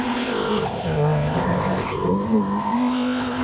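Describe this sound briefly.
Drift car engine revving up and down over and over as the car slides through the corners, with tire squeal throughout.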